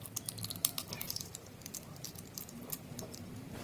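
Cracked eggshell crackling in many small, quick clicks as fingers pull the egg apart over a glass bowl.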